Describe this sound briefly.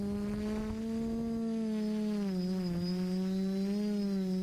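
Multirotor drone's electric motors and propellers humming steadily with a thin high whine above them, recorded on board. The pitch shifts with the throttle.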